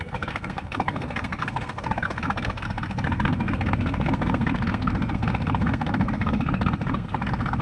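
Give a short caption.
Cobalt 190's 5.0 MPI V8 marine engine running at low speed on open, unmuffled exhaust.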